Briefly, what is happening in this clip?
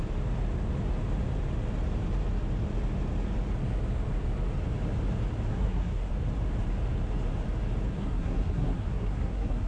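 Steady low drone of a jump plane's engines, mixed with wind noise on the microphone.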